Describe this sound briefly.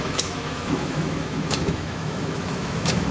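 Papad roasting over an open gas-stove burner.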